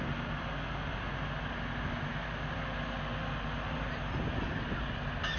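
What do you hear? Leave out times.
Volvo tracked excavator's diesel engine running steadily as its boom moves over demolition rubble.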